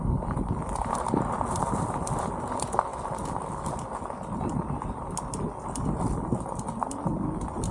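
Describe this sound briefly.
Bicycle tyres rolling over a gravel road, with loose stones crunching and clicking under the wheels. A low rumble of wind on the helmet microphone runs underneath.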